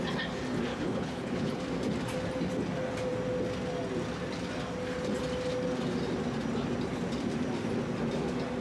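Ride inside a MIA Mover car, the rubber-tyred automated people mover at Miami airport, running along its elevated guideway: a steady, loud rumble of the running gear and drive. A humming tone comes in about one and a half seconds in and fades out about five and a half seconds in.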